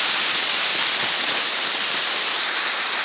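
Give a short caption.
Waterfall pouring over rock, a steady rush of falling water.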